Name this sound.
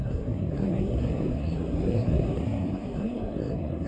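wind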